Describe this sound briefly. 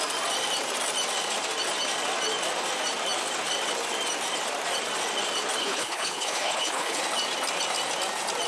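Belt-driven tin fairground toys and their toy steam engine running: a steady, rapid mechanical whirring and clatter.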